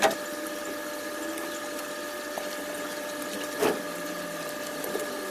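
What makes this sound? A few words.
pruning shears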